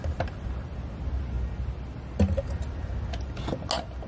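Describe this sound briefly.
Scattered clicks, clinks and knocks of a glass jar, a metal spoon and a stainless steel mixing bowl being handled and set down on a kitchen scale.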